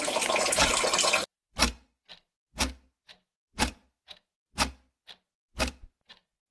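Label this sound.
ticking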